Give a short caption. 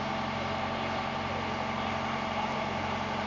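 Diesel engine of a truck-mounted crane running steadily as it hoists a maypole, an even engine hum with no change in speed.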